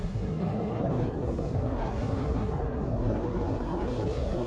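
Wind buffeting the microphone on a small outboard-powered boat running at speed, with the rush of water and wake around the hull and the outboard motor's steady drone underneath.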